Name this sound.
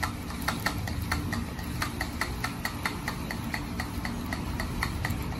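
fishing reel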